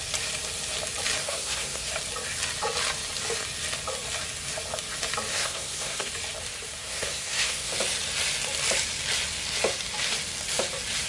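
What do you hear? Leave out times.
Ground beef and diced vegetables sizzling in a pot, stirred now and then with a silicone spatula that scrapes and clicks against the pot.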